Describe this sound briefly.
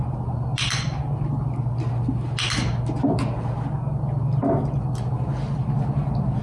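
Dog shifting and getting up in a plywood box: a few short scuffs and light knocks, over a steady low hum.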